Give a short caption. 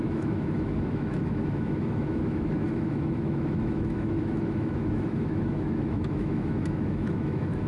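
Boeing 737-900ER's CFM56-7B turbofan engines running steadily at low taxi thrust, heard from inside the passenger cabin as a constant drone with a few steady hums and no change in power.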